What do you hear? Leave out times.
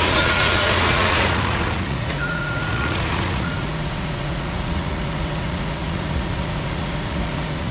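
Caterpillar 303.5 mini excavator's diesel engine running steadily while its hydraulics work the boom and bucket, the engine note shifting with the load.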